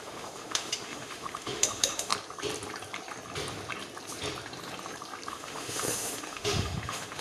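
A pot of jackfruit afritada simmering on the stove: the thick tomato sauce bubbling and popping in small scattered clicks, a little louder for a moment near the end.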